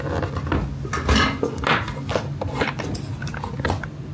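Lenovo ThinkPad P15 Gen2 laptop being turned over and handled on a wooden desk: a scatter of small clicks and knocks, the sharpest knock about one and a half seconds in.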